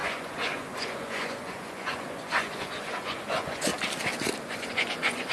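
A dog panting, in short irregular breaths.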